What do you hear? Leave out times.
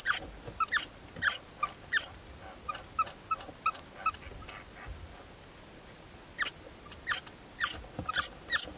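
Hoopoe nestlings calling in a nest box.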